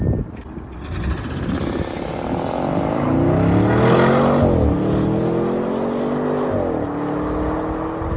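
Audi RS6 C8's twin-turbo V8 accelerating hard away, its note climbing and dropping twice as it shifts up, about four and six and a half seconds in. A sharp thump comes right at the start.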